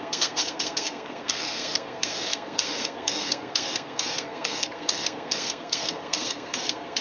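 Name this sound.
spray can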